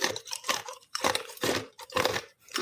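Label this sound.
ice chewing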